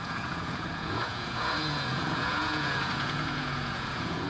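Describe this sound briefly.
Motorcycle engines running in a group ride, their pitch rising and falling as throttle is opened and closed, over steady wind and road noise.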